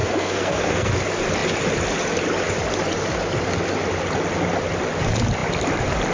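Shallow river riffle running over rocks: a steady rush of water, with a brief low thump on the microphone about four and a half seconds in.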